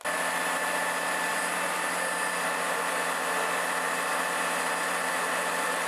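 Fire engine running steadily: a loud, even mechanical drone with a steady whine laid over it, cutting in suddenly just after the start.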